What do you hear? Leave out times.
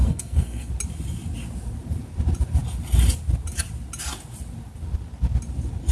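Metal painter's spreader scraping and tapping as it spreads thermal paste across a chip's metal heat spreader, in short irregular strokes mixed with dull handling knocks.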